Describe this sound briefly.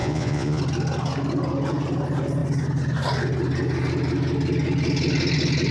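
2001 GMC 3500 pickup engine idling through a loud exhaust: a steady, evenly pulsing low exhaust note.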